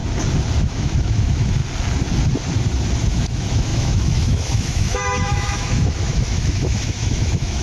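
Wind rumbling on the microphone with a steady noise. About five seconds in, a vehicle horn gives one short toot.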